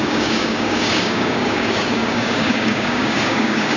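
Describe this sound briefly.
Continuous-motion side sealer shrink-wrapping machine running.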